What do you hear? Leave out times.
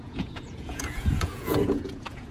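A car's rear hatch being unlatched at its handle and opened, with a few clicks and knocks.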